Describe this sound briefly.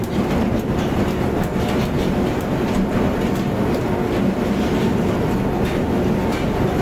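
Loud steady running of a tuna boat's fish conveyor and deck machinery, with a continuous hum and irregular rattling knocks as whole tuna drop down the metal chute into the chilled-water hold.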